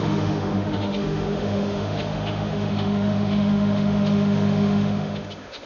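John Deere E150 riding lawn tractor engine running steadily as it pulls away, fading out about five seconds in. A brief scraping sound comes near the end.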